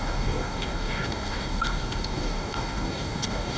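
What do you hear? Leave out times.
Pickleball paddles striking a hard plastic ball during a rally.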